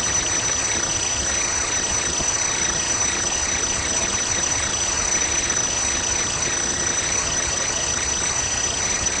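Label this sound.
tape noise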